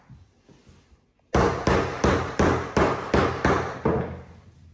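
Rubber mallet tapping NuCORE click-lock vinyl planks to seat the joints: about eight even strikes, roughly three a second, starting about one and a half seconds in.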